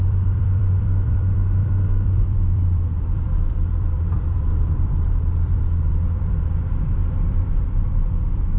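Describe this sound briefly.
Renault Trafic van driving, heard from inside the cab: steady engine hum and road rumble.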